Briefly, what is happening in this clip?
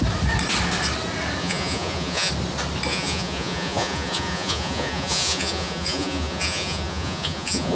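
Metal fork clinking and scraping on a plate, with chewing and mouth sounds of eating between the clinks, over a steady low hum.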